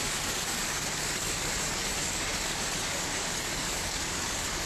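Rain falling steadily onto standing floodwater, an even hiss with no breaks.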